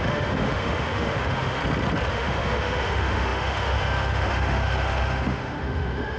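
Semi-truck diesel engine running with a steady low rumble, louder about halfway through and easing off near the end.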